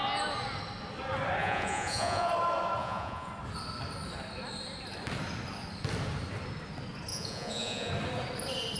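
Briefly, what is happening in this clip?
Basketball game on a wooden indoor court in a large, echoing hall: the ball bouncing, sneakers squeaking and players calling out.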